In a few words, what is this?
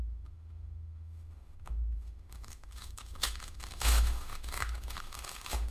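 card pack wrapper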